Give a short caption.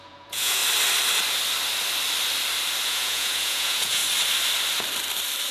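Harbor Freight Titanium air plasma cutter cutting 18-gauge sheet steel.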